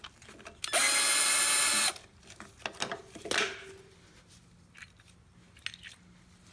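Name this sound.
power drill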